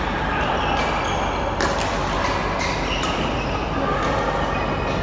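Badminton rackets striking a shuttlecock in a doubles rally: several sharp hits, a second or so apart, echoing in a large hall over a murmur of voices.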